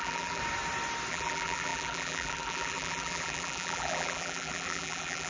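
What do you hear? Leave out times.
Steady hum of running machinery in a machine shop.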